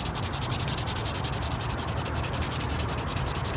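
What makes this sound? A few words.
sandpaper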